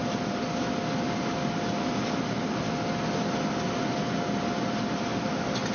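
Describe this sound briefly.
Automatic shirt-ironing machines and other laundry-press machinery running with a steady mechanical hum and a constant whining tone.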